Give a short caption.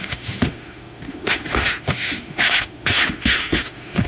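Scratch-off lottery ticket being scratched.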